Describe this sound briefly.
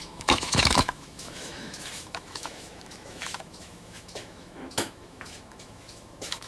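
Camera being handled and moved.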